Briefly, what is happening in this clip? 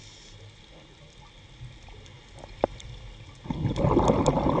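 Scuba diver breathing through a regulator underwater.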